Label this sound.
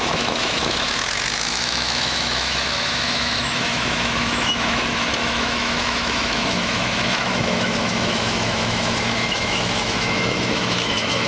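forage harvester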